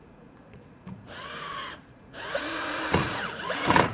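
Power drill driving a screw into wood: a short run, then a longer, louder run whose motor pitch rises and falls, ending with two sharp knocks near the end.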